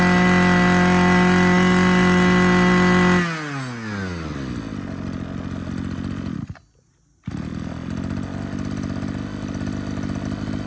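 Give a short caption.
Small 23cc Maruyama two-stroke brush cutter engine revved to full throttle and held at a steady high pitch.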